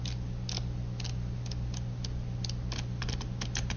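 Pages at the corner of a book flicked one at a time with the thumb: a slow, uneven run of separate paper clicks, closer together near the end, over a steady low hum. Flicked slowly like this, it stands for a low frame rate, few frames per second.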